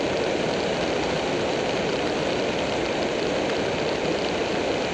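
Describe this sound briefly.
Buell 1125R V-twin sport bike cruising at a steady speed: a constant rush of wind and road noise with the engine running underneath, unchanging throughout.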